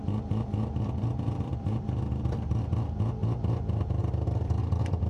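Mazda RX-7 rally car's rotary engine idling steadily, heard from inside the cabin.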